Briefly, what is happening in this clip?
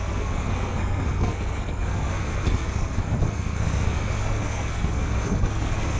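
Harley-Davidson Shovelhead V-twin engine running as the motorcycle rides along, heavily mixed with wind buffeting on the helmet-mounted microphone.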